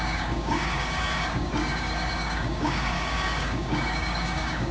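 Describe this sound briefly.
Direct-to-garment inkjet printer printing onto a T-shirt.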